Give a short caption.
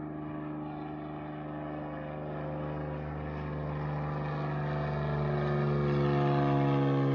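Single-engine propeller airplane flying low overhead, its engine and propeller drone falling in pitch as it passes.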